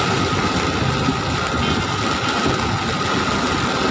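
Heavy rain falling on a moving car and its tyres running through water on a flooded road, heard from inside the cabin as a steady, even rush, with the engine running beneath it.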